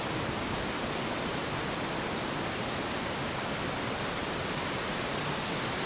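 Steady, even rushing of Taughannock Falls, a tall plunge waterfall, heard across the gorge.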